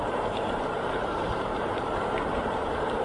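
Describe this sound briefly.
Steady rumble of wind on the microphone and tyre noise from a bicycle rolling along an asphalt trail, with a few faint clicks.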